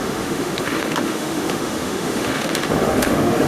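Propane camp stove burner running, a steady low rushing sound, with a few faint ticks and taps over it.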